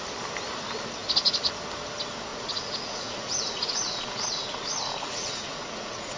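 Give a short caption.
Bird calling.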